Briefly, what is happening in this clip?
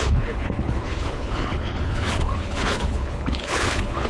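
Footsteps crunching in snow as someone walks, an irregular series of short crunches, with faint distant voices now and then.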